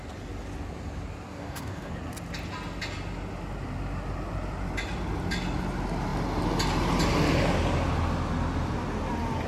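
Street traffic: a steady low rumble as a vehicle passes close by, growing loudest about seven and a half seconds in and then fading. A few short clicks come in the first half.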